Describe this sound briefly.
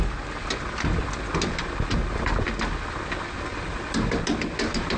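Cats' paws batting and thumping against a glass door.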